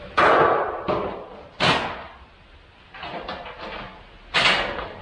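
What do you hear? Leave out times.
Tin snips cutting 26-gauge galvanized steel sheet: an irregular run of sharp snipping clicks as the jaws close stroke after stroke, a few much louder than the rest.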